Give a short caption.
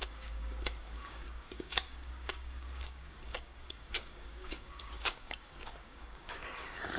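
A person biting and chewing a whole-wheat bread roll topped with sliced almonds. Sharp little clicks come at irregular moments through the chewing, over a steady low hum.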